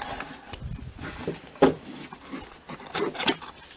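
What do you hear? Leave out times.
Hands opening a cardboard lens box: irregular scrapes, rubs and clicks of cardboard flaps and packaging being pulled open.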